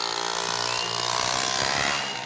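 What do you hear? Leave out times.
A small motor running with a steady buzzing hum that wavers a little in pitch.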